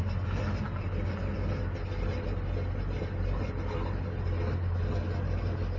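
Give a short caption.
A motor vehicle's engine idling with a steady low rumble.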